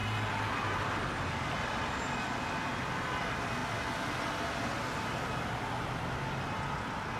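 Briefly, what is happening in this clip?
Police vehicle sirens sounding over street traffic.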